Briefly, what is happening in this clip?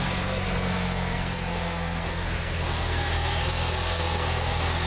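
Two sharp clicks.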